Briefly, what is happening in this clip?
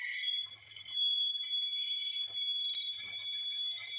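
Metal lathe's cutting tool squealing against a spinning metal sleeve as it turns the sleeve's end.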